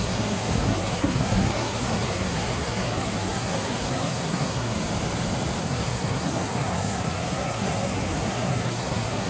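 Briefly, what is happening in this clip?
Mountain waterfall and the stream below it: a steady, unbroken rush of falling water.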